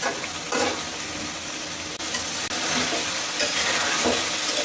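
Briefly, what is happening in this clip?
Chicken pieces and tomato chunks sizzling in hot oil in a kadai, stirred with a metal spatula that scrapes and knocks against the pan at irregular moments.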